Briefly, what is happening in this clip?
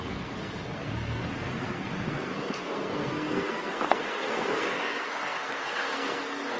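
Street traffic noise.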